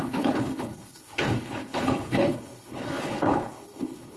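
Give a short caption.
Kitchen clatter as a metal grill pan is put into a countertop air fryer oven: a series of separate knocks and rattles.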